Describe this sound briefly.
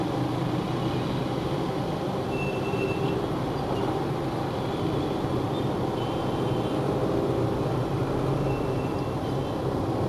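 Vehicle driving in traffic, heard inside the cabin: a steady engine hum and road noise. A few short, faint high tones sound now and then.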